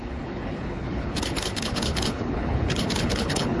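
Camera shutters firing in rapid bursts of about four frames, twice, over the low rumble of an electric-locomotive-hauled passenger train approaching on a steel bridge, growing louder.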